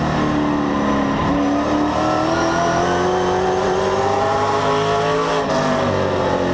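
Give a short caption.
Race car engine heard from inside the cockpit while lapping an asphalt oval.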